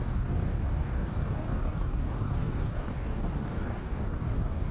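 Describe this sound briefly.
Honda CBR500R parallel-twin engine running at a steady cruising speed, mixed with wind rushing over the microphone: an even, unbroken drone with no revving or gear changes.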